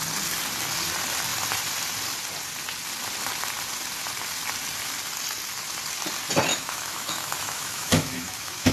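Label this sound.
frying meat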